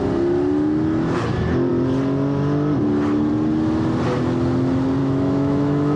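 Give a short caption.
A few clicks.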